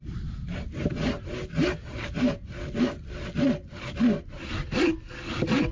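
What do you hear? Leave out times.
Two heavy thumps as a carried log is thrown down onto the leaf-covered ground.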